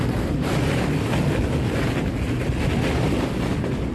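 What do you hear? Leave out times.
Thin plastic bag rustling and crinkling continuously as it is gathered, twisted and knotted shut by hand.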